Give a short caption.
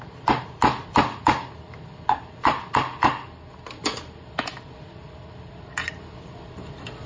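Metal-on-metal tapping on a fan motor's rotor shaft and bearing, with pliers knocking against the shaft.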